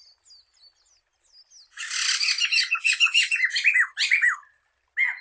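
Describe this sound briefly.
Poksay mantel laughingthrush singing.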